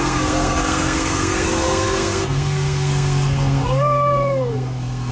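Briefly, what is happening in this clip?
Straight-piped 1998 C5 Corvette V8 (long-tube headers, catless X-pipe, no mufflers) pulling hard at full throttle.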